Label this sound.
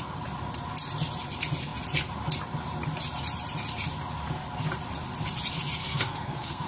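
tap water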